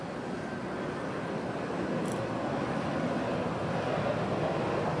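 Jet engines of a twin-engine Airbus A330 airliner at takeoff power during its initial climb: steady jet noise that slowly grows louder.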